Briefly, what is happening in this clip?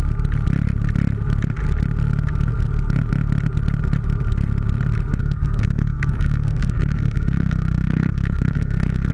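ATV engine running steadily as the machine moves over a rough trail, with frequent rattling and knocks from the vehicle jolting over loose rock.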